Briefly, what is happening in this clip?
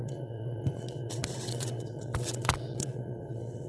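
Clicks and knocks of things being handled on a kitchen counter, over a steady low hum.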